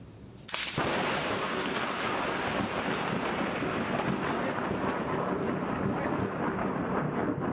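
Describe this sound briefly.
Very close lightning strike on a tree.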